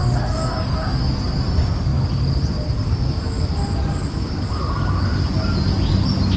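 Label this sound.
rooster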